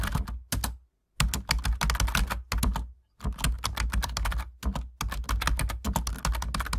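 Ballpoint pen writing on paper: quick scratching strokes in runs, with short pauses between groups of characters about a half, two and a half and four and a half seconds in.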